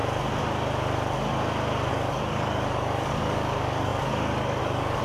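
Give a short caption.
A 20 hp V-twin lawn tractor engine running steadily, its carburetor jets freshly cleared of dirt.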